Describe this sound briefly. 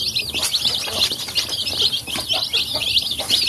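A brood of young chicks peeping continuously in a dense, high chorus.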